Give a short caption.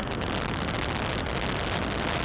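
Small aircraft in flight: steady engine drone mixed with wind rushing over a camera mounted outside by the landing-gear wheel.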